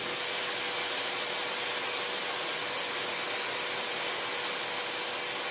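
Steady rushing hiss with a faint high whine and a lower hum running through it, unchanging throughout.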